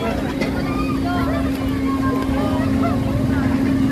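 A steady, low mechanical hum with one unchanging pitch, under the chatter of a crowd of people talking.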